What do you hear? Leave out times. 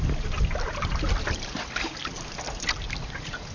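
Canoe paddles dipping and pulling through lake water, with splashing and dripping and occasional sharp knocks.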